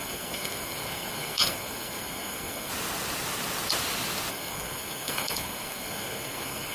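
Computer keyboard keys clicking sparsely over near silence: single sharp keystrokes a second or two apart, with a quick little cluster of three about halfway through.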